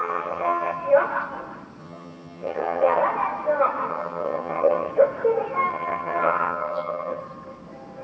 Kitamatsudo, Matsudo, Chiba Prefecture, Japan - 5pm Tannoy announcement
Zoom H2 Digital recorder
5pm announcement from the local city office instructing children to finish play and head home.